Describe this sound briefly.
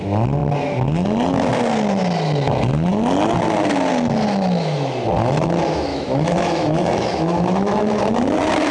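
Toyota Mark II JZX90's inline-six engine being revved repeatedly while the car stands still.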